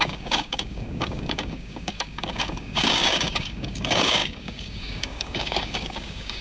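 Knocks and clicks of handled gear on a kayak over steady wind on the microphone, with two louder scraping bursts about two and a half and three and a half seconds in.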